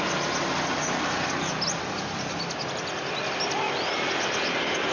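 A string of short, high sunbird chirps, most in the first two seconds with a few more later, over a steady hiss of road traffic.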